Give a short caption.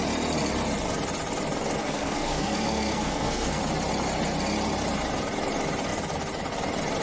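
1993 LML Vespa Select's single-cylinder two-stroke engine idling steadily, its speed wavering slightly up and down a few times. The engine is running again after standing unused for 12 years.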